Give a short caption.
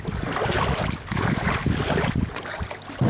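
A canoe at a rocky shore: water sloshing and lapping against the hull.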